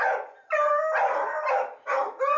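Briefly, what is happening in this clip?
Several hunting dogs barking and howling together in rapid, overlapping volleys.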